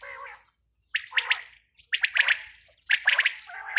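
Caged quails calling: short clusters of sharp, quick notes repeated about once a second, with softer, lower notes in between.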